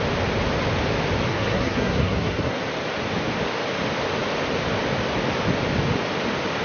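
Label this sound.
black kite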